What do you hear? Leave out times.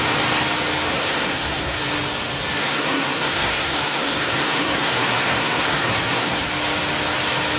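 Mytee Lite 8070 carpet extractor running steadily, its vacuum motor pulling shampoo and water back up through the wand from carpet floor mats.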